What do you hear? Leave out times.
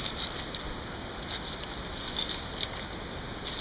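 A fork poking holes in raw red potatoes.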